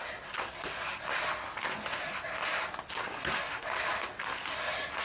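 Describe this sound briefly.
Hands kneading a soft, unleavened flour, milk and water dough in a plastic bowl: an irregular stream of pressing, slapping and rustling, with sharp knocks of the bowl and a few louder knocks scattered through.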